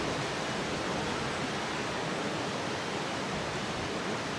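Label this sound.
ambient noise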